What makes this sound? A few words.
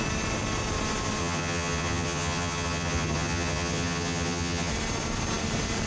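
brush cutter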